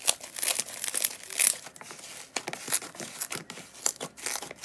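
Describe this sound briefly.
Slime being pressed and squeezed by hand.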